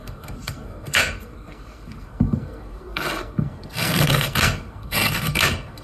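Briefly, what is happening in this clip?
Knife blade scraping the skin off a raw carrot on a wooden cutting board.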